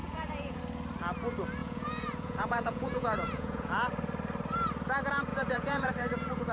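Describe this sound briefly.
A boat engine running steadily with a low drone, with people talking over it.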